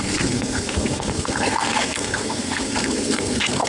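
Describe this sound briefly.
Kayak paddling: the paddle blades dip and pull.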